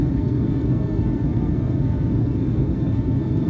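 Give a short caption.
Steady low rumble of a jet airliner's engines and rushing air heard from inside the passenger cabin on descent toward landing, with a faint steady whine on top.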